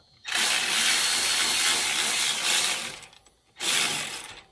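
Cordless electric ratchet running on the turbo wastegate actuator linkage for about three seconds, then a second short burst near the end. This is the actuator rod being adjusted.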